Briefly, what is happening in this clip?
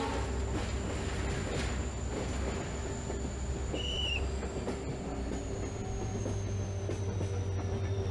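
A train running on a curving mountain line.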